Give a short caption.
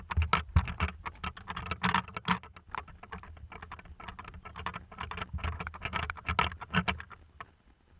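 Sea water slapping and splashing against a small floating platform, heard from on board.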